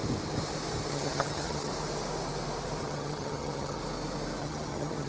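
Jaguar XK8's 4.0-litre V8 idling steadily, with a couple of light clicks in the first second and a half.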